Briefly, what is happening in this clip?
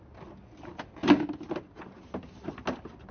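Irregular hard clicks and knocks of plastic engine-bay parts being handled and fitted.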